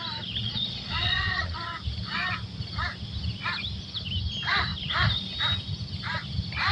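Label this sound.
frog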